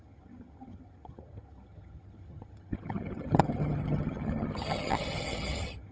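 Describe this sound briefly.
Scuba regulator breathing heard underwater through a camera housing.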